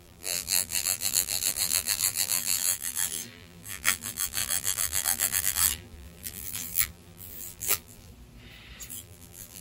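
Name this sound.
file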